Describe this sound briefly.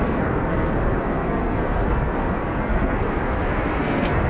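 Continuous roar of whitewater rapids heard from a kayak running them, with waves breaking over the bow and against the boat-mounted camera.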